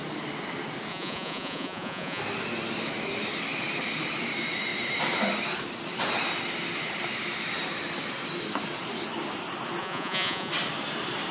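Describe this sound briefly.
Steady hiss from a smoke-leak test on a Chevrolet Cobalt's engine, smoke being pushed through the system to find the leak behind a gas smell.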